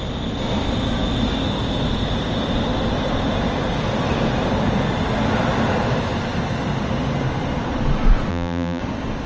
sounds at a subway station